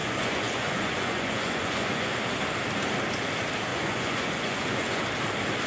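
Steady rain falling, an even hiss that stays the same throughout.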